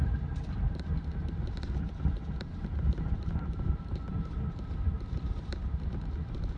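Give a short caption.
Cabin noise of an Airbus A380 rolling out on the runway after touchdown.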